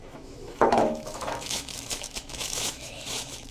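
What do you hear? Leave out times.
Plastic packaging crinkling and rustling as the plastic parts of a cordless electric spin scrubber are handled and fitted together.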